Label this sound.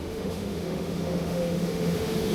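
vehicle engine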